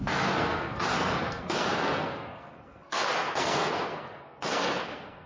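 Six single gunshots, sharp loud bangs at uneven intervals, each ringing on in a long fading echo.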